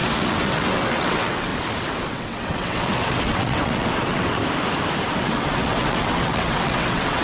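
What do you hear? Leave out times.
Rough, heavy sea surf breaking and washing up the beach, with wind buffeting the microphone.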